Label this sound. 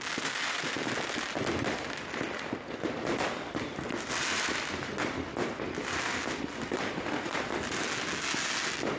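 fireworks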